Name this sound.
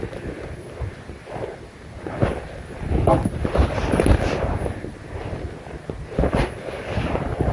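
bat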